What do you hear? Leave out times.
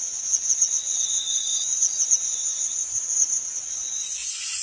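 Forest ambience.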